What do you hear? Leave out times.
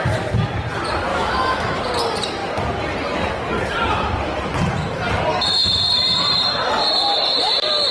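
A basketball bouncing on a hardwood gym court amid the voices of players and spectators, echoing in a large gymnasium.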